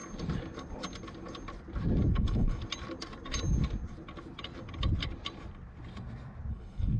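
Hand work on a lawn mower's blade carrier and bolt: scattered light metal clicks and several dull knocks, the loudest about two seconds in, as the bolt is fitted back in.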